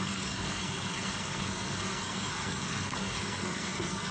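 Steady background hum with an even hiss, the kind of running noise a kitchen appliance such as an extractor fan makes, with a light click about three seconds in and a sharper one near the end.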